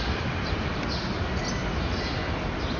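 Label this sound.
train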